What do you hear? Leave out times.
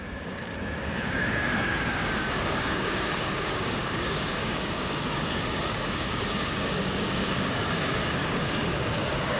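Freight train of enclosed car-transport wagons running past close by.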